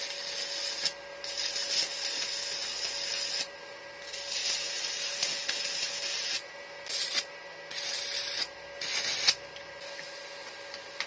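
Stick welding arc crackling and sizzling as a bead is run over a stainless steel patch on a bicycle head tube, the arc breaking off briefly several times and stopping about nine and a half seconds in. A faint steady tone runs underneath.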